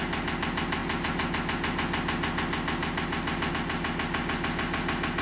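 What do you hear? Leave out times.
VH-500 pneumatic railcar shaker running steadily against a hopper railcar, a loud rapid even pulsing as it vibrates the car to shake bulk powder out.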